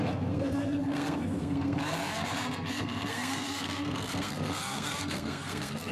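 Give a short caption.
Straight-piped car exhaust at an exhaust-sound contest. It idles steadily.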